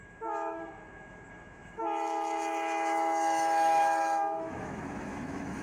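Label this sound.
freight train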